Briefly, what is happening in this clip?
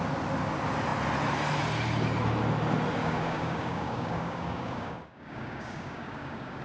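Fire engine siren wailing.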